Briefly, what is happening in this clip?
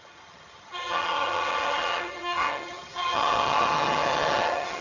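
Diesel freight locomotive's multi-chime air horn sounding a grade-crossing signal of long and short blasts.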